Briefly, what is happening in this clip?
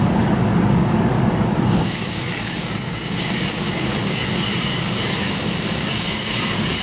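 NJ Transit Multilevel commuter train rolling along the station track.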